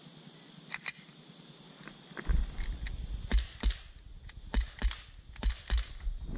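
Sig Sauer P226 CO2 pellet air pistol firing: six sharp cracks in three quick pairs, each pair about a third of a second apart, after two faint clicks about half a second in. A low rumble on the microphone starts about two seconds in.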